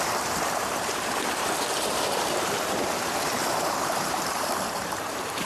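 Small sea waves washing and splashing against a rocky outcrop at the shoreline, a steady watery rush that swells and eases.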